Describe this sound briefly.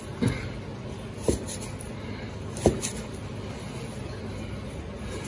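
Chinese cleaver chopping through raw beef onto a plastic cutting board: five separate, unevenly spaced chops.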